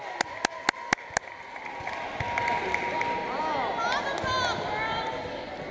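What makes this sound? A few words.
volleyball game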